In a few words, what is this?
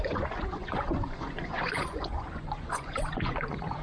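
kayak paddle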